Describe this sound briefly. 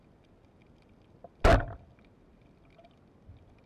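A rubber-band speargun fired underwater.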